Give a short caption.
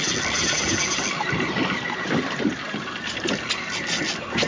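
Steady wash of sea and wind noise aboard a drifting boat, with scattered clicks and knocks from rod-and-reel fishing tackle.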